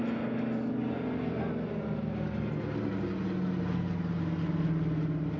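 Twin radial piston engines of a Douglas DC-3 flying past in a steady drone, the pitch dropping a couple of seconds in as the aircraft passes.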